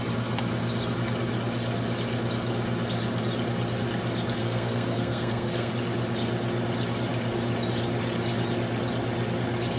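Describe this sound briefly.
Steady low mechanical hum with an even rushing hiss over it, unchanging throughout, with faint brief high chirps scattered through.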